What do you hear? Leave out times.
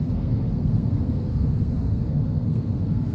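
Cabin sound of a 2022 Toyota Avanza 1.3 with CVT driving in traffic: a steady low rumble of road, tyre and engine noise.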